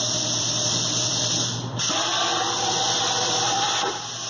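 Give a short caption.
CNC plasma cutter's arc hissing steadily as the torch cuts holes through the top wall of 4x2 steel tubing.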